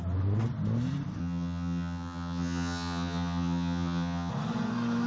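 Several stock-car engines of the up-to-1800 cc class racing through a dirt-track curve, overlapping and revving up and down as the cars accelerate and back off.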